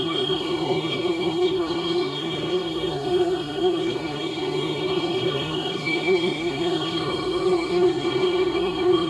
Ave, Queens, NY, USA - Unintentional Horn-Drone Performance
The sound of a car's horn parked nearby. The horn sounded for at least 3 to 4 hours, waking up the surrounding neighborhood.
United States, 26 March 2022, 01:30